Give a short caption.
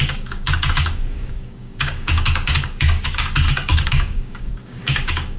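Typing on a computer keyboard: quick runs of keystrokes in several short bursts with brief pauses between them.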